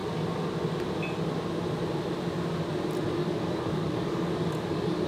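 Crankshaft grinding machine running with the crankshaft turning in it, a steady hum with a few faint ticks in the second half.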